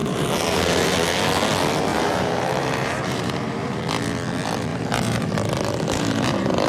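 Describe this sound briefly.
A pack of small motorcycles and scooters, several with aftermarket exhausts, revving and passing close by. Many engine notes rise and fall over one another again and again.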